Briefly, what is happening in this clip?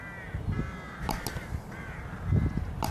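Crows cawing over and over.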